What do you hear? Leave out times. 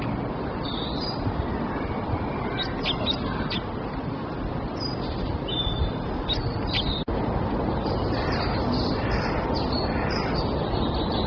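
Small songbirds chirping.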